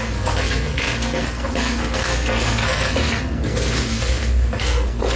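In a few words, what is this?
mixing bowl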